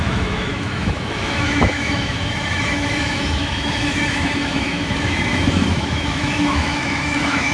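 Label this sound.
freight train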